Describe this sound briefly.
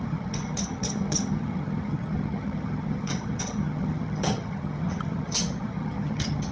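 Casino chips clicking against each other and onto a felt craps layout as bets are set out and pressed.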